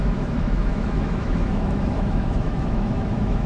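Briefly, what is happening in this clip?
Steady road and engine rumble of a moving car, heard from inside the cabin.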